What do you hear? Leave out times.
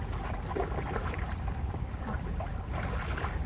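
Water sloshing and trickling as people wade in shallow water and scoop with bamboo baskets, water running out of the baskets as they are lifted, in uneven swells.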